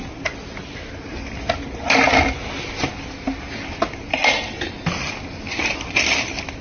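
Knocks, clicks and rattles of a FUNDOT/EVERCROSS HB23 electric scooter being moved and handled during disassembly, loudest as a rattling knock about two seconds in and a sharp click about four and a half seconds in.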